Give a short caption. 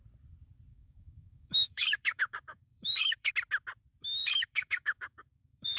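Grey francolin calling.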